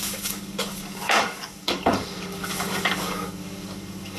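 A cast-iron bench plane handled on a wooden workbench: one sharp knock about a second in, then a few lighter clicks, over a steady low hum.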